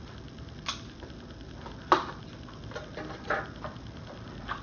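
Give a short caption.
Scattered clicks, crinkles and rustles of a small folding knife's packaging being pried open by hand.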